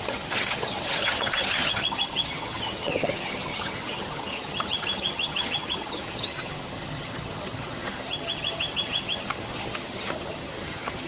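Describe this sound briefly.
Rural ambience of insects and birds: a steady high insect drone.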